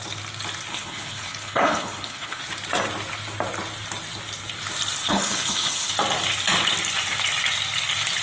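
Chopped green chillies sizzling in hot oil in a nonstick kadai, with a few sharp knocks from a metal slotted spoon against the pan. The sizzle grows louder about halfway through.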